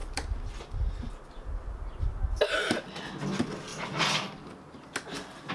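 Sharp clicks and scrapes of plastic packing straps being worked with a hand tool on a cardboard box, with two short rough bursts of noise, one about two and a half seconds in and another a second later.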